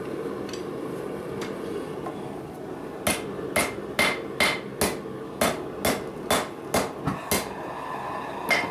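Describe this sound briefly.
Hammer blows on a steel hook over an anvil.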